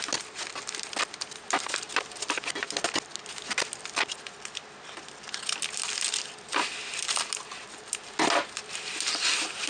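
Foil candy wrappers crinkling and rustling as the chocolate squares are handled, with scattered light clicks and taps and snips of scissors through ribbon. A sharper click comes about eight and a half seconds in.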